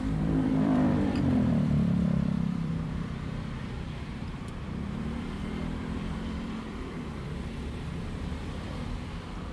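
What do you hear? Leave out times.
Road traffic.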